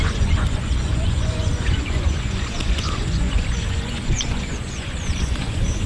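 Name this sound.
birds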